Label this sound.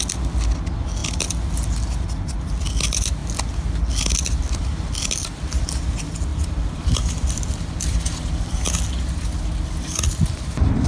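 knife carving wood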